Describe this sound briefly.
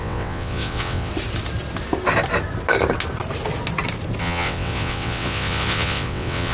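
Minced pork being stirred and kneaded by a plastic-gloved hand in a stainless steel bowl, a steady hissy mixing noise with a few sharp clinks against the bowl.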